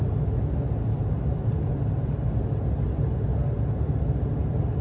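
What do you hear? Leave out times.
Steady cabin noise inside a climbing Bombardier CRJ-700 regional jet: its rear-mounted General Electric CF34 turbofans at climb power and the rush of air over the fuselage, an even low drone.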